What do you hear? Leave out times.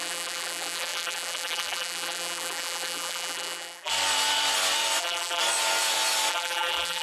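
Corded jigsaw cutting a sheet of UHMW plastic.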